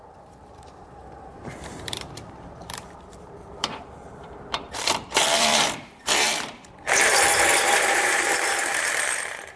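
Cordless electric ratchet spinning a socket to back out an 18 mm tow hook bolt from a truck's frame, run in three short bursts and then in one longer run of about two and a half seconds. A few light clicks come before it.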